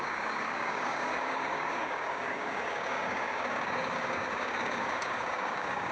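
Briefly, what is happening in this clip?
Heavy truck's diesel engine running close by as it pulls away.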